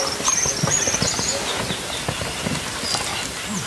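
Hooves of a young Lusitano horse thudding on a sand arena at a trot, in an uneven run of soft beats. Quick runs of bird chirps sound over them in the first second and a half.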